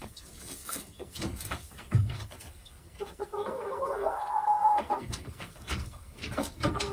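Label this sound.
chicken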